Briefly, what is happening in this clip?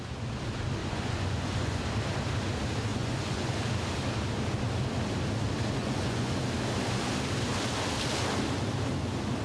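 Heavy surf breaking on dark volcanic rocks and a black sand beach: a continuous rushing wash that swells in several surges as the bigger waves crash.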